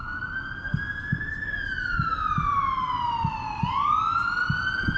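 Emergency vehicle siren wailing, rising and falling slowly in pitch about once every four seconds. Under it is a low, regular thudding about two and a half times a second.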